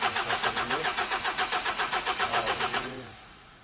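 Starter motor cranking a freshly overhauled Mitsubishi 4D56 four-cylinder diesel without it firing, in about six even compression pulses a second, to bring up oil pressure. The cranking stops about three seconds in and the sound dies away.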